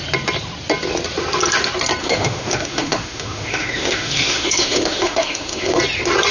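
Metal slotted spoon scraping and clinking against an aluminium kadai as fried snacks are stirred and lifted out of shallow oil: many short irregular clicks and scrapes, over a faint frying hiss from the oil.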